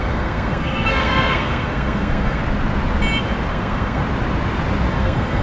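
Street traffic noise with a short car horn toot about a second in, followed a couple of seconds later by a brief high chirp.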